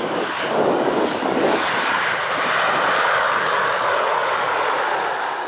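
Jet engines of a Boeing 777-300 airliner during its landing rollout after touchdown: a loud, steady jet rush that swells about half a second in and holds, easing slightly near the end.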